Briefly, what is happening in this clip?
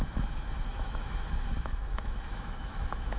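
Mountain bike rolling fast over dirt trail and gravel, with wind on the microphone.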